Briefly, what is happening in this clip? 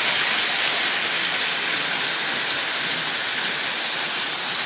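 O-scale model Big Boy steam locomotive and its freight train running on the track.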